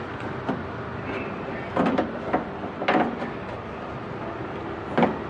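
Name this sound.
door latch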